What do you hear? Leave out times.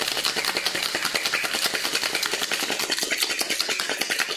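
Ice cubes rattling inside a cocktail shaker that is being shaken hard in a fast, steady rhythm, chilling and mixing the drink. One large cube and two small cubes knock against the tin with each stroke.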